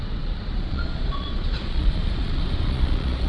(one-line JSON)
{"title": "Zhongzheng S. Rd., Rueisuei Township - In the side of the road", "date": "2014-10-09 14:49:00", "description": "Traffic Sound, In the side of the road", "latitude": "23.50", "longitude": "121.38", "altitude": "103", "timezone": "Asia/Taipei"}